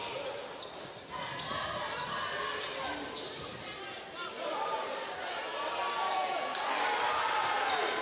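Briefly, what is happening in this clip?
A basketball being dribbled on a hardwood gym floor, in repeated bounces, with voices of players and spectators calling out across the gym.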